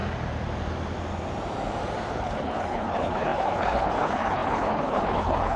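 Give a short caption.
Road traffic on a multi-lane street.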